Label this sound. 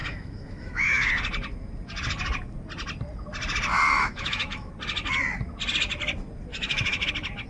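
crow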